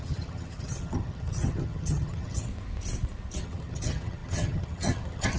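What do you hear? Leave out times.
Scissors cutting through printed fabric.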